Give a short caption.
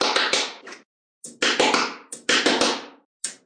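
Small magnetic balls clicking and clattering as slabs of them are pressed and snapped onto a stacked block: runs of rapid clicks with short pauses between them.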